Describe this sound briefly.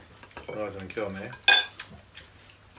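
Eating utensils clinking and scraping against bowls at a meal.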